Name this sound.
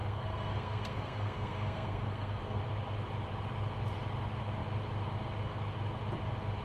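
machine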